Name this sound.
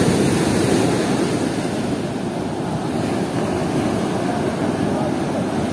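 ocean surf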